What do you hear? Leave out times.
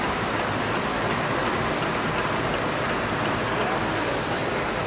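MKS Sanjo P 25 SF label printing press running, a steady mechanical noise from its print units that keeps an even pace throughout.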